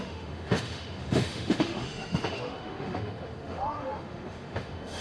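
Express train coaches rolling slowly over yard points and rail joints, the wheels giving irregular clacks and knocks over a steady rumble, with a brief high wheel squeal near the end.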